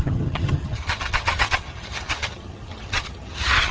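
A low rumble in the first second, then light crinkling clicks and a short rustle near the end as a child handles watermelon seeds and pushes them into potting soil in plastic pots.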